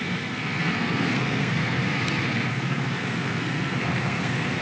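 Steady low rumbling background noise with a hiss over it.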